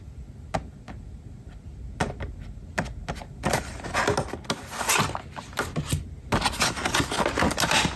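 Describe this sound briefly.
Hands handling toy cars and their plastic packaging.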